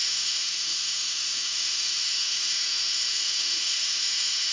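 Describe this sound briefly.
Metal lathe turning a steel shaft, the cutting tool taking chips off with a steady high-pitched whine and hiss.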